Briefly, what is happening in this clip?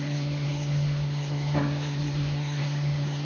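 Single-pass inkjet label printer and its conveyor belt running continuously: a steady low machine hum.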